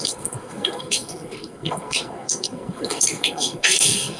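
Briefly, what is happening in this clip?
Scattered faint clicks and taps at irregular intervals.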